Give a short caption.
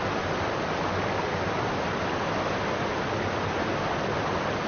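Water of Niagara's Horseshoe Falls rushing over the brink: a steady, unbroken rush that does not change in loudness.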